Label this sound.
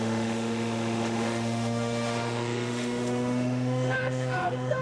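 fire pump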